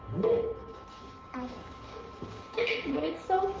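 Short voice sounds, with a sharp knock about one and a half seconds in and a faint steady high hum underneath.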